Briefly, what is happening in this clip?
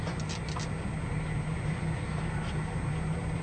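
Boat engine running steadily at trolling speed, a constant low drone.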